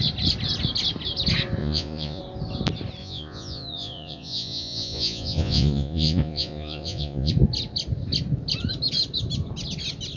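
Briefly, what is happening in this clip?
Baya weaver colony chattering: a dense run of rapid, high chips with two falling, wheezy whistles. A few low dull thumps sound under it.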